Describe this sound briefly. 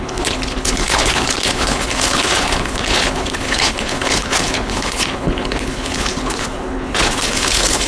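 Clear plastic bag crinkling and rustling in bursts as a jersey inside it is handled and folded, with two sharp knocks.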